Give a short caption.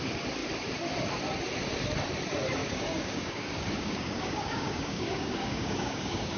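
Steady wind rumble on the microphone, with faint voices of people talking in the background.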